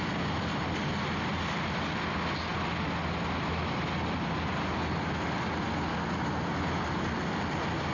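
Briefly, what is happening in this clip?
Railroad tank cars of a freight train rolling past at close range: a steady, loud rumble of steel wheels on the rails.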